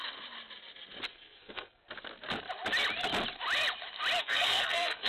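Onboard sound of a Traxxas Slash RC truck racing on dirt: the motor and drivetrain whine rises and falls in pitch with the throttle, over the rush of the track and wind on the microphone. The whine drops away for a moment about half a second in and picks up again from about two and a half seconds in.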